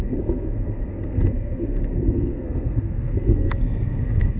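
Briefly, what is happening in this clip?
Continuous low rumble of wind and road noise from a moving bicycle, with scattered short rattles and clicks.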